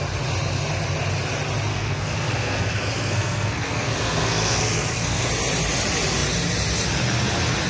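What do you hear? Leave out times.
A field of dirt-track semi late model race cars running together around the oval, their engines making a steady, dense drone.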